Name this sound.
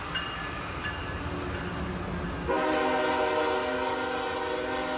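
train horn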